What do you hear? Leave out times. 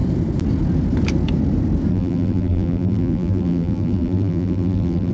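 Steady low rumble of an airliner cabin in flight, jet engine and airflow noise.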